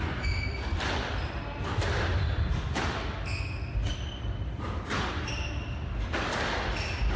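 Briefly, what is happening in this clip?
Squash ball being struck and hitting the court walls again and again in an echoing hall, with short sneaker squeaks on the wooden floor between the hits.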